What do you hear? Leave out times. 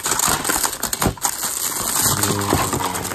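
Hands rummaging through a cardboard box of mixed belongings: plastic bags and packaging crinkling and rustling, with scattered light knocks and clinks as objects are shifted.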